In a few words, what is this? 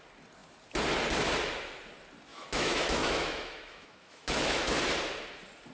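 heavy bag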